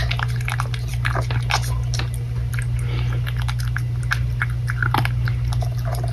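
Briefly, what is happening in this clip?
Cat eating wet food from a tray: soft, irregular licking and chewing clicks, a few a little louder than the rest.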